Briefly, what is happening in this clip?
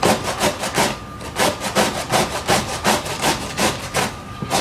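Cucumber being shredded on a plastic mandoline slicer-grater with stainless steel blades.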